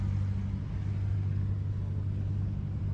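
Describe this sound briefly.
An engine running steadily at constant speed: a low, even hum that does not change.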